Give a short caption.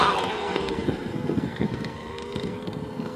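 Full-mod 30.5cc two-stroke engine of a 1/5-scale HPI Baja 5SC RC truck, revving hard in repeated bursts of throttle, its pitch climbing and dropping again and again.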